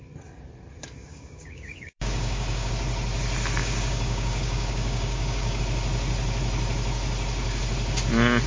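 A couple of seconds of quiet, then a sudden cut to a steady low engine hum, as of a vehicle idling close by. A few words are spoken over it near the end.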